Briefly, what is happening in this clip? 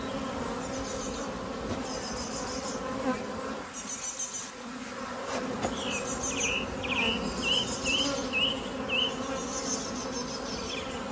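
Low, steady buzzing hum of a small honeybee swarm, a mix of Buckfast and black bees, crowded on the open top bars of a hive box.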